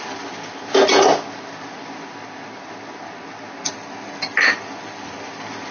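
A cooking utensil knocking and scraping against a frying pan of fish in gravy: two short clatters, about a second in and again about four and a half seconds in.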